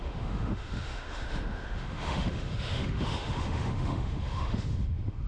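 Team Corally Asuga XLR 6S buggy's brushless electric motor whining as the buggy accelerates, its pitch rising and holding about half a second in and rising again near the end, with gritty spraying from the tyres on dirt. Heavy wind buffets the microphone throughout.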